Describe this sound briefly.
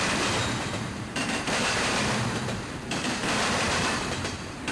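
Double-stack container train's wheels banging across a railroad diamond crossing.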